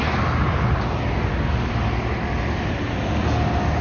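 Road traffic noise: a vehicle going past, swelling and fading in the first second or so, over a steady low rumble.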